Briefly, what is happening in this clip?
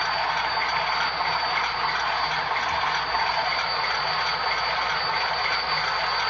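Model railroad turntable rotating.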